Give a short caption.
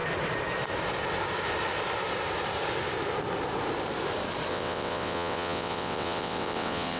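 Airbus A340-300 airliner's four CFM56 turbofan engines running at approach power as it passes low on final approach: a loud, steady jet noise with a faint thin whine that drops in pitch as the plane goes by.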